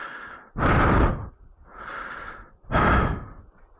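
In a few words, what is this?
breathing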